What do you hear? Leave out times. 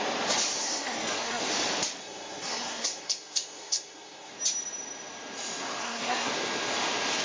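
Automatic elbow-welding machine for air-duct elbows at work: a steady noisy hiss that swells and dips.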